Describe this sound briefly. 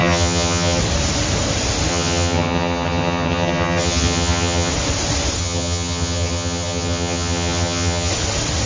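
Gravity-feed automotive spray gun hissing as it lays clear coat onto a car's rear bumper, over a steady hum from the paint booth's fans.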